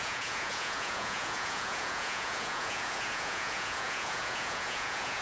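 Audience applauding, starting all at once and holding steady.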